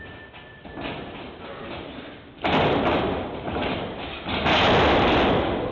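Wrestlers' bodies slamming onto the canvas of a wrestling ring: two loud impacts, the first a little under three seconds in and a bigger one near five seconds that rings on for about a second.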